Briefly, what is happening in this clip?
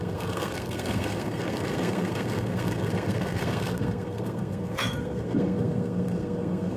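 Emery Thompson 12-quart batch freezer running steadily at raised speed as it pushes out the last of the ice cream.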